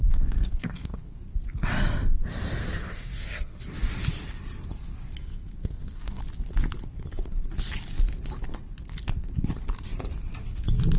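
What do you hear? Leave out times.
Close-miked chewing of a carne asada burrito, in bursts with pauses between them.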